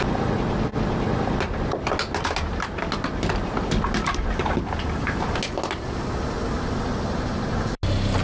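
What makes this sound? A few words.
plastic toys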